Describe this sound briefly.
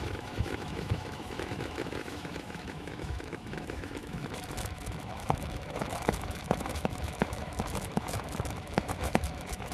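Road bicycle riding on rough asphalt, heard from a handlebar-mounted camera.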